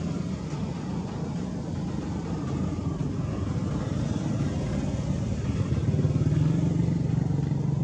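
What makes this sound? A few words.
traffic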